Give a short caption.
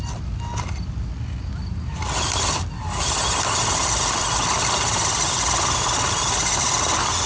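The small electric motor and gearbox of a WPL C24 RC crawler whining as it crawls over rocks.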